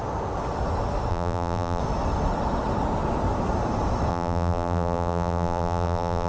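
Distant jet engine rumble of a Singapore Airlines Airbus A330-300 on final approach, its Rolls-Royce Trent 700 engines at low approach power, slowly getting louder as it nears, with wind on the microphone and a brief thump near the end.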